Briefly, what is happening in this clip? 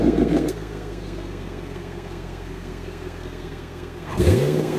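2016 Chevrolet Camaro SS's 6.2 L LT1 V8 through a Baq cat-back exhaust with its valves open, being revved in place: a series of sharp throttle blips, each rising quickly and falling back to idle.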